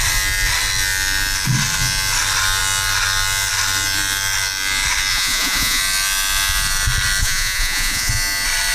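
Electric beard trimmer running with a steady buzz while it is drawn through beard hair along the neckline. Short cutting strokes come about every half second or so over the motor's hum.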